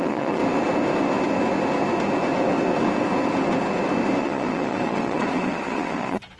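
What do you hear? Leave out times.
A few sharp metallic taps and clinks from hand work on a metal pommel block.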